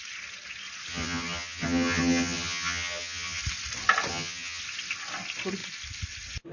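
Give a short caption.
Sliced onions frying in hot cooking oil in a large aluminium pot over a wood fire, stirred with a metal slotted spoon.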